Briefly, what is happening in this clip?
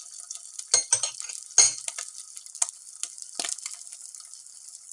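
Eggs frying in hot oil in a pan.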